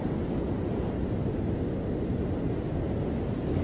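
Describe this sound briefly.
Ocean surf breaking and washing onto a shore: a steady, low rush of waves, with a higher hiss swelling now and then.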